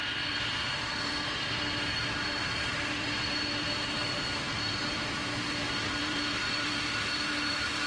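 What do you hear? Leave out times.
Four Pratt & Whitney PW4056 turbofans of a Boeing 747-400 at high power during its take-off roll: steady, loud jet noise with several high, whining fan tones held throughout.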